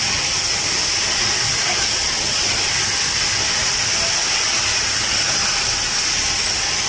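Pressurised water jet hissing steadily as it sprays onto a perforated stainless-steel instrument tray in a steel sink: a pre-rinse to remove blood from surgical instruments before ultrasonic cleaning.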